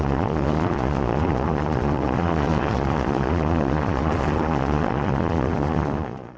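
Wind buffeting the microphone on the open deck of a boat running at speed, a steady low rumble with the boat's engine and wake noise beneath it. It fades out to silence near the end.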